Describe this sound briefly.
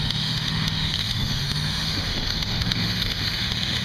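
Demolition derby cars' engines running and revving, several at once, their pitch rising and falling as the cars manoeuvre.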